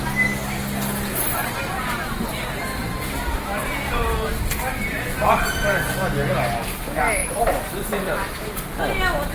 臨沂街, Taipei City - Traditional markets
Zhongzheng District, Taipei City, Taiwan, 3 November 2012, ~08:00